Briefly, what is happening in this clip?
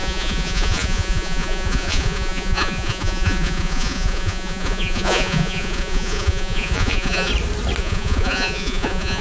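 Onion being chopped with a knife on a wooden block in irregular knocks.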